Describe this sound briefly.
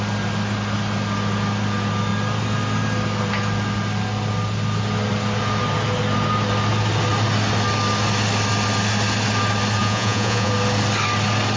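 John Deere 200 excavator's diesel engine running steadily as the machine digs and swings its loaded boom.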